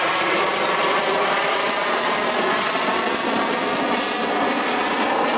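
Loud, steady jet noise from an F-35A Lightning II's single F135 afterburning turbofan as the fighter flies a demonstration pass, a dense rushing sound with no breaks.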